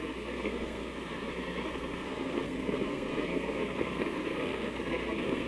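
Steady hiss and crackle of an old 1957 recording's background noise, over a low constant mains hum.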